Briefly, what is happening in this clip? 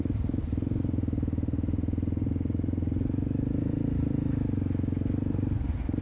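Motorcycle engine running steadily while riding on the road, with road and wind noise.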